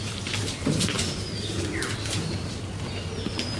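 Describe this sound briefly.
A goat herd moving and feeding, heard as scattered sharp clicks and rustles.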